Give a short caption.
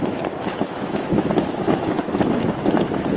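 Dog sled running over a snowy trail behind its team of sled dogs: the runners scraping steadily on the snow, mixed with many quick, irregular crunches of the dogs' feet and the sled.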